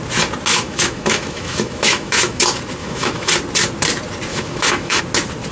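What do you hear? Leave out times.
A deck of large tarot cards being shuffled by hand, overhand, with packets lifted off and dropped back onto the deck.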